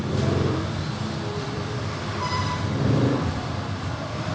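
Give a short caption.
Steady low rumble of a motor vehicle.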